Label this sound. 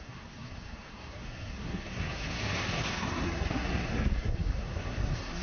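engine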